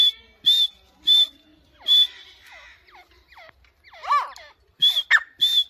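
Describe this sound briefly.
Grey francolin calling angrily.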